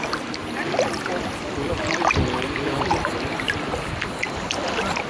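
Shallow sea water lapping and sloshing right at the microphone, with many small sharp splashes and drips scattered throughout.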